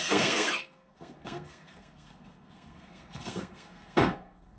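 Cordless drill boring through a softwood board with a flat spade bit, its motor slowing with a falling pitch and stopping within the first second. Then small clicks and handling noise, with one sharp, loud knock about four seconds in.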